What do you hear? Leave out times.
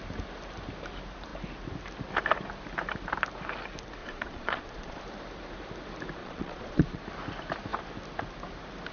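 Toyota 4x4 driving slowly over loose rock. Scattered crackles of stones under the tyres come first.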